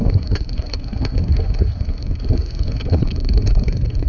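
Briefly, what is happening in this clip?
Low, uneven rumble of wind buffeting the microphone, with a few light clicks and knocks from a plastic tackle box being handled.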